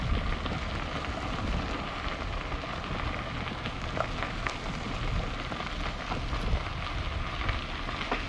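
Bicycle tyres rolling over a crushed-gravel trail: a steady crackling crunch with scattered small clicks.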